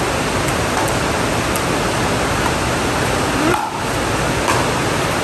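Pickleball rally: sharp pops of paddles striking the plastic ball several times, the loudest about three and a half seconds in, over a steady hiss.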